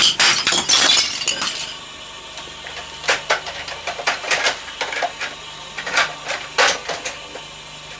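Ceramic wall tiles and plaster cracking and breaking under a hammer, a quick cluster of sharp cracks and clinks for about two seconds, then scattered sharp clicks and knocks.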